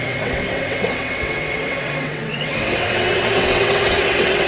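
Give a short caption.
Handheld electric mixer beating sponge-cake batter in a bowl.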